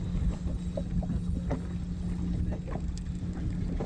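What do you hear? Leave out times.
Bass boat's outboard motor running steadily across the lake, with wind rushing over the microphone and frequent short slaps of the hull on the water.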